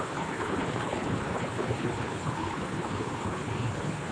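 Steady rush of water spraying and pouring from a water-park play structure onto a shallow pool, with faint distant voices.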